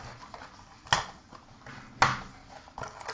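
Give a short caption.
Hands handling cardboard hockey card boxes in a plastic bin: a few sharp clicks and knocks.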